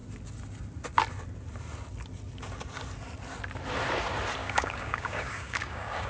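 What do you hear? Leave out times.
Hands crumbling chunks of dried sand-cement into a tub of water.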